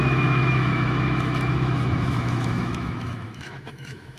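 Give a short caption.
Diesel engine of a Mercedes-Benz Unimog U5023 fire tender running steadily as the truck drives.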